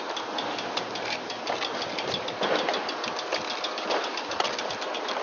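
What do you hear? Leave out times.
Helix folding bike's rear freewheel hub ticking as the bike is wheeled along without pedalling.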